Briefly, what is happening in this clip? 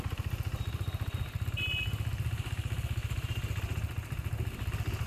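Motorcycle engine running with a steady low rumble as the bike is ridden slowly.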